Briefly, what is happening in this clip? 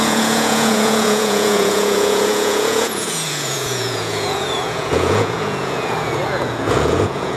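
Turbocharged diesel pickup truck engine at full throttle pulling a weight sled: it builds.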